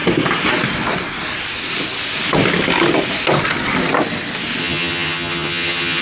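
Seine net and its float line paying out over the edge of a moving boat into the river: a steady rush of water and slipping mesh, with a few sharp knocks and slaps as floats and rope go over the side, the loudest two about two and three seconds in.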